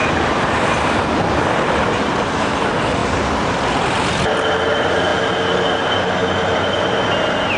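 A Lisbon street tram rumbling along its street rails. After an abrupt change about four seconds in, a steady high squeal of tram wheels on the curving track takes over, and near the end a squeal dips and rises in pitch.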